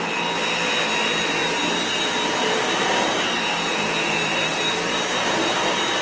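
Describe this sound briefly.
Dyson V8 Total Clean cordless stick vacuum running on standard suction with its floor head on carpet: a steady high whine with rushing air, its tone shifting slightly now and then as the head is pushed back and forth.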